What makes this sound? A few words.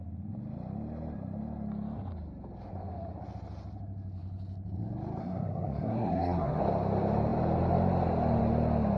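ATV engine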